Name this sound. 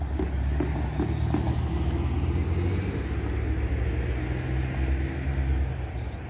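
train horn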